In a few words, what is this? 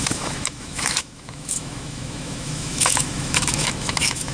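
grenade launcher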